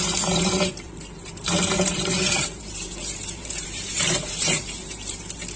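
Water sloshing and splashing as rice is washed by hand in a bowl of water, in three bursts of a second or so.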